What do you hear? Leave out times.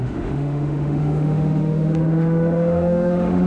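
Car engine running hard on a twisty road, its pitch rising in long swells and easing off several times, with a few sudden jumps in pitch where it changes gear.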